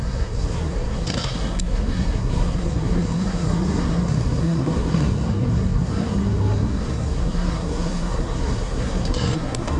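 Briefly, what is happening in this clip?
Road ride noise on a bicycle-mounted action camera: wind rushing over the microphone.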